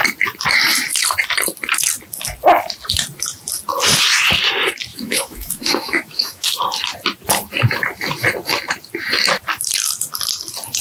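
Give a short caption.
Close-miked chewing and biting of food, with wet smacks and crunches in quick, irregular succession.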